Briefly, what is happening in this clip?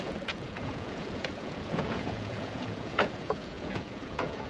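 Steady wind and sea noise aboard a boat running in choppy water, broken by scattered sharp clicks and splashes.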